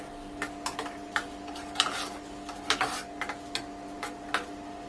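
Metal ladle stirring thick yogurt curry in a pan, knocking and scraping against its sides and bottom in irregular light clicks, a dozen or so in all.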